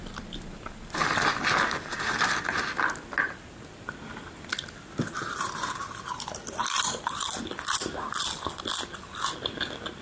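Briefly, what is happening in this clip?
Popcorn crunched and chewed close to the microphone, in spells of sharp crackly bites with quieter gaps between.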